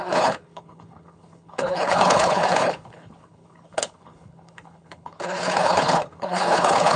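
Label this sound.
sewing machine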